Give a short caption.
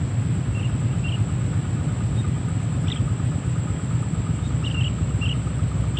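Outdoor ambience at a reedy pond: scattered short bird chirps over a steady low rumble and a constant thin high-pitched tone.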